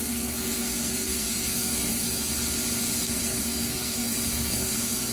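TIG welding arc running steadily on carbon steel: a faint, even hiss with a low hum underneath.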